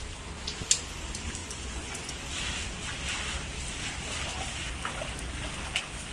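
Steady rain falling on a flooded concrete rooftop, with scattered sharp drip taps. From about two and a half seconds in, a broom swishes and splashes through the standing water.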